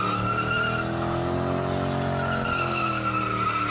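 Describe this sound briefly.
Toyota 1UZ-FE V8 in a GAZ-24 Volga, revving hard up and down through a tyre-smoking burnout and drift, with tyres squealing.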